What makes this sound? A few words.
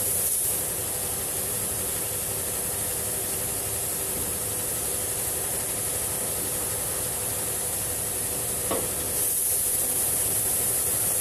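compressed air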